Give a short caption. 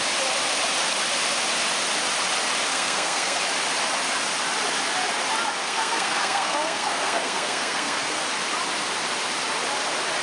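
Wide waterfall pouring over a low wall into shallow running water, a steady, loud rush with no pause.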